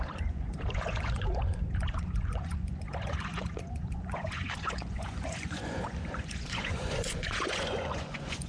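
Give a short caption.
Splashing and sloshing in ankle-deep water as a hooked dusky flathead is drawn onto a sand flat and the angler wades up to it.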